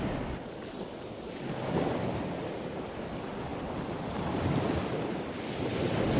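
Ocean surf breaking and washing onto a beach, swelling and easing over a few seconds.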